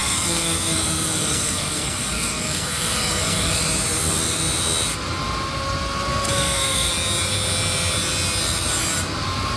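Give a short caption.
Electric angle grinder grinding the heads of door bolts round, so that a wrench can no longer grip them: a steady motor whine over gritty grinding. The grinding drops away briefly several times, and each time the whine rises a little.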